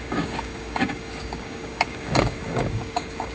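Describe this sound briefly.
Scattered sharp clicks and light knocks of plastic wiring harness connectors being handled and pushed into the back of a gauge, over a faint steady hum.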